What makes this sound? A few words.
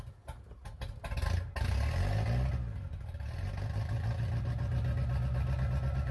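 boat engine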